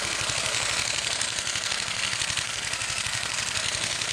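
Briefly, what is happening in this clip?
Briggs and Stratton single-cylinder four-stroke engine on a lawn edger, running steadily just after a cold start from winter storage.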